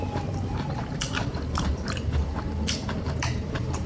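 Crunchy breaded coating of sour cream and onion fried chicken being chewed close to the microphone, with a scatter of sharp crackles at irregular intervals.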